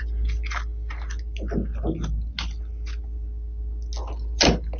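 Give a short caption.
Hands squeezing, stretching and kneading a large batch of sticky slime mixed with floam beads: wet crackling and squishing with many sharp pops and clicks.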